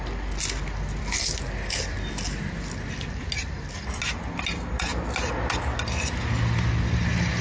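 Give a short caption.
A person eating: a metal spoon scraping and clicking on a ceramic plate.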